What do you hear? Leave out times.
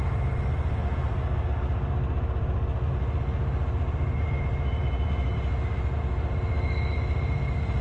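Class 59 locomotive's EMD two-stroke V16 diesel running steadily under load as it hauls a heavy aggregates train at low speed, a deep steady rumble. Short high-pitched wheel squeals come and go several times as the wheels take the curves.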